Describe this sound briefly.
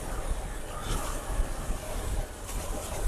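Motorcycle engine running at low speed over a rough dirt track.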